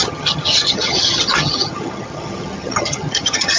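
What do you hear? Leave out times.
A power supply circuit board being handled on a workbench: it is picked up, turned over and set down with scattered faint clicks and a brief scrape.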